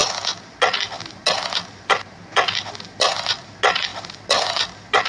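A small broom sweeping in short scratchy strokes, about nine of them, one every two-thirds of a second, stopping shortly before the end.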